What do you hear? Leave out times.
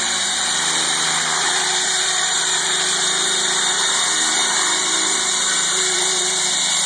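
MSH Protos 500 electric RC helicopter in flight: a steady motor whine and rotor noise whose tones shift in pitch as it manoeuvres.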